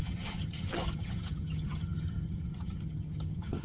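A plastic-covered diamond painting canvas rustling and crinkling as it is handled and laid out on a wooden table, with a sharp tap about a second in and a smaller one near the end. A steady low hum runs underneath.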